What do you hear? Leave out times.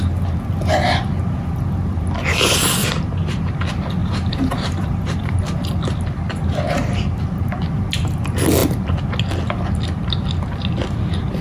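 Close-miked chewing and mouth sounds of a person eating mapo tofu with rice.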